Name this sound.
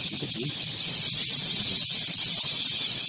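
insects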